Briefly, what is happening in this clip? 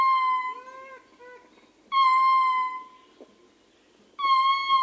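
Male ring-tailed lemur howling.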